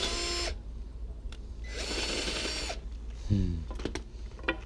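Compact cordless drill boring holes through a thin wooden strip: two runs of about a second each, one at the start and one about two seconds in, with the motor whining steadily under load. A few sharp knocks follow near the end.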